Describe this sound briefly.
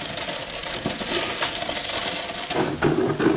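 Plastic shovel blade dragging and scraping along a concrete floor, with a faint steady mechanical hum.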